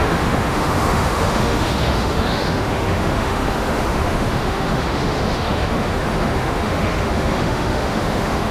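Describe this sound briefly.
A steady wash of outdoor noise from wind and distant traffic.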